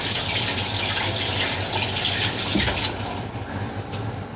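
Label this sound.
water tap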